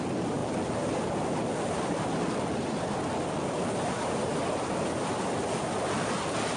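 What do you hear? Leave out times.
Strong wind blowing across the microphone: a steady, loud rush.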